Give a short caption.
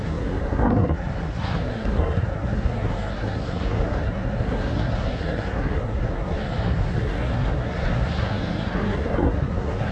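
Wind rushing over the microphone of an inline speed skater moving at racing speed, over the steady rolling of inline skate wheels on asphalt, with a few brief knocks.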